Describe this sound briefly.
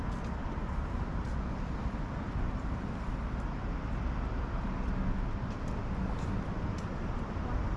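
Road traffic on a street.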